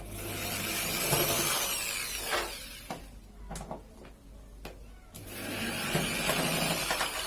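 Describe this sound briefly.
Corded electric drill with a screwdriver bit backing screws out of a TV's plastic rear panel.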